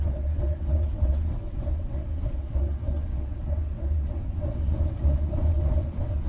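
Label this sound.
rumble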